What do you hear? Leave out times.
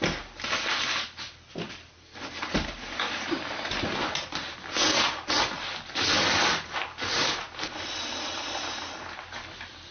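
Nylon storage bag and Therm-a-Rest sleeping mat rustling and crinkling as the mat is pulled out of its bag and unrolled on a carpet, in irregular handling noises.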